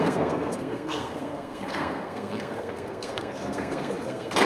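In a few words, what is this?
foosball table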